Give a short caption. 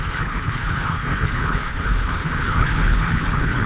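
Motorcycle on the move at road speed: steady wind rush over the microphone mixed with engine and road noise.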